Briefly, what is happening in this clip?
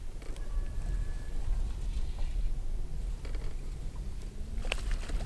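Wind noise on the microphone and small waves lapping against a bass boat's hull, with a few scattered clicks and knocks.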